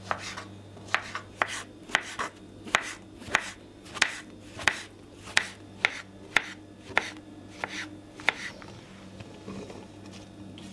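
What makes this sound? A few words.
knife chopping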